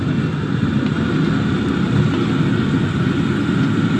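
Samosas deep-frying in a large wok of hot oil, under a steady low rumble.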